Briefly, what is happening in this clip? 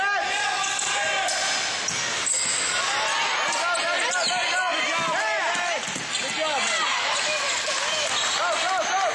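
Basketball game sound on an indoor hardwood court: a ball bouncing, with players' and spectators' voices calling out, in a large echoing gym.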